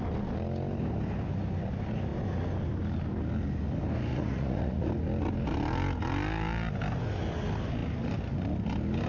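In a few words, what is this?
ATV engine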